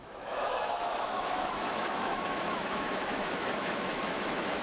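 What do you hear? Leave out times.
Table tennis rally: the ball clicks off the paddles and the table in quick, irregular hits.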